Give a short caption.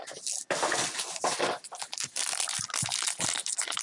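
Plastic wrap on a sealed box of trading cards crinkling and being torn off by hand, with many sharp clicks and rustles of handling.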